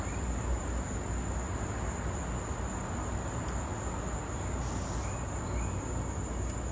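Steady, high-pitched drone of an insect chorus over outdoor background hiss, with a brief burst of higher hiss about five seconds in.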